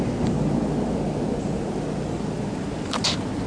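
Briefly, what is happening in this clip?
Steady low outdoor background rumble, with a few brief sharp clicks or puffs.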